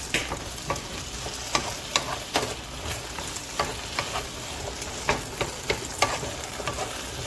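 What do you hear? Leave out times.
Diced potatoes, onion and garlic sizzling as they fry in a nonstick pan, stirred with a wooden spoon that makes frequent light knocks and scrapes against the pan.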